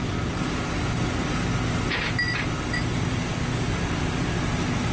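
Steady drone of running machinery in a ship's engine room, with a constant low hum. A brief high-pitched sound cuts through about two seconds in.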